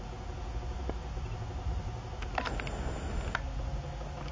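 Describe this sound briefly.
Steady low rumble of outdoor background noise with several sharp clicks.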